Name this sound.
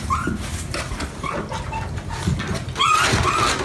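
puppy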